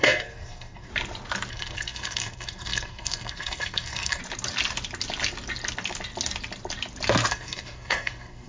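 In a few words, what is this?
running water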